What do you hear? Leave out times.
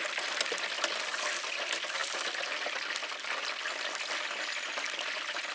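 Hot oil in an electric deep fryer sizzling and crackling hard around a basket of potato sticks, a steady hiss full of fine pops as the moisture boils out of the potatoes.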